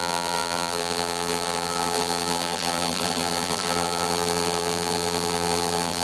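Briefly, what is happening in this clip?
Bosch Logixx 6 front-loading washing machine spinning: a steady motor drone with a faint high whine that rises slowly in pitch as the drum speeds up.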